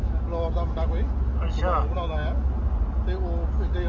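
Steady low road and engine rumble inside a car's cabin at highway speed, with people talking over it in short snatches.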